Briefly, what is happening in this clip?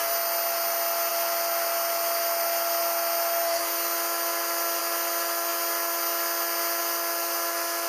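CNC-Step High-Z S-720/T router milling metal with a small end mill: the spindle runs with a steady whine made of several held tones over a steady hiss.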